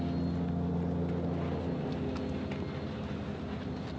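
A steady, low engine hum that drops away about two seconds in, leaving a few light clicks.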